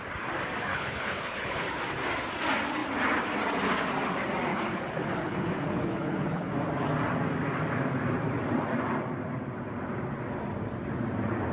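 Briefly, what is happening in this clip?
Formation of Aermacchi MB-339 jet trainers passing overhead, their Viper turbojets giving a loud, rushing jet noise.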